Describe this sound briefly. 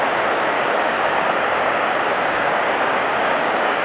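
The 9/11 Memorial South Pool's man-made waterfall: sheets of water falling down the pool's walls into the basin with a steady, even rush.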